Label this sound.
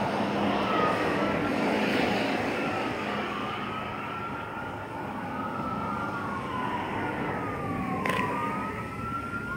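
siren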